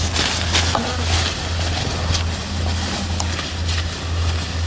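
Footsteps swishing through tall grass, with two sharp clicks about one and three and a half seconds in, over a steady low hum.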